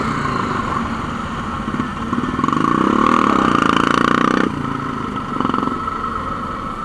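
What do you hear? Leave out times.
Motorcycle engine running while riding.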